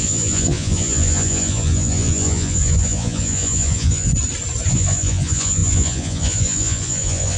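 Insects trilling in a high, steady tone that breaks off and resumes every second or so, over a low rumble, with a single knock about four seconds in.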